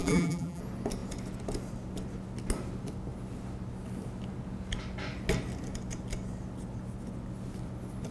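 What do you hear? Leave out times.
Hex key and hex driver tightening screws in the metal brackets of an aluminium extrusion chassis.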